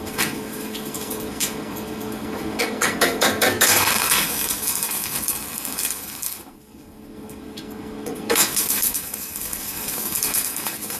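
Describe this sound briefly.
Stick (arc) welding on steel. A run of quick metal-on-metal taps and clinks comes first.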